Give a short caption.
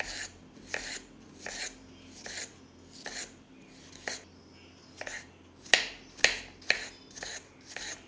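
Chef's knife cutting a peeled chayote on a cutting board.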